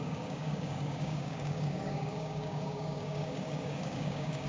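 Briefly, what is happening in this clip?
Shell-on shrimps frying in butter in a frying pan, sizzling steadily.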